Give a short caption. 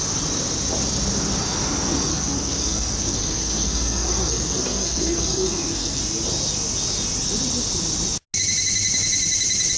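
Summer cicadas calling in a steady high chorus, with evening cicadas (higurashi) giving rapid pulsed phrases now and then.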